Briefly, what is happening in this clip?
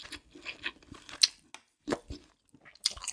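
Close-miked eating sounds of a person chewing mouthfuls of pork kimchi stew and rice: wet chewing with crunchy bites and irregular sharp clicks.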